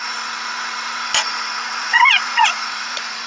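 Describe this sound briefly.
Wood lathe starting up.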